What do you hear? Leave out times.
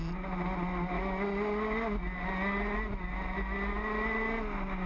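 A two-stroke racing kart engine heard from on board at full race pace. Its pitch climbs as it revs out on each straight and drops back as the driver brakes for the next corner, again and again.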